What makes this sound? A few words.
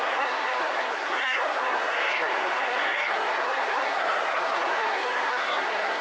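duck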